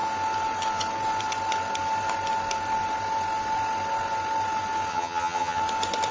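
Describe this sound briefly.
Oxone stand mixer's motor running steadily at high speed with a constant whine as its beater whips butter cream of white shortening and dissolved whipped-cream powder in the stainless steel bowl. A few light clicks sound over it.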